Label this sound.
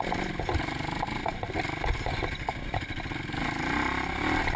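dirt bike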